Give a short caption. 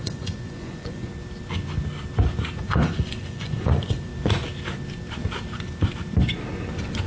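Irregular clicks and knocks of orange 3D-printed PLA plastic handle forms and plaster mold blocks being handled, pressed together and set down on a hard worktable.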